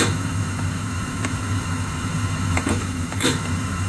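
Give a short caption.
Mechanical piano-key control buttons of a National NV-7500 top-loading VCR being pressed.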